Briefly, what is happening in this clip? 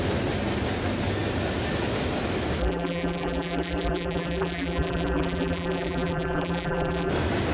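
A freight train of tank cars, covered hoppers and gondolas rolling past: a steady rumble of steel wheels on rail.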